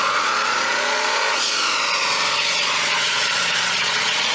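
Third-generation Chevrolet Camaro convertible doing a burnout: the engine is held at high revs and climbs higher about one and a half seconds in, while the spinning rear tyres squeal steadily on the pavement.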